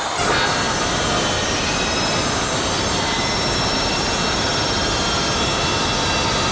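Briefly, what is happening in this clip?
Evolution 14-inch chop saw with a Rage multipurpose blade: the motor's whine rises as it spins up.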